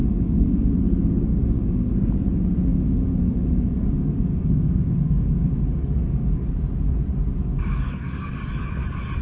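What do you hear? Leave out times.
A low, wavering rumble for most of the time.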